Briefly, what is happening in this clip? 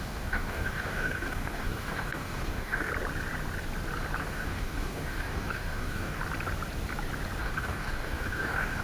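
Kayak paddle strokes: the blade dipping and pulling through calm river water with soft, regular splashes and drips, and occasional small clicks of the paddle against the inflatable kayak.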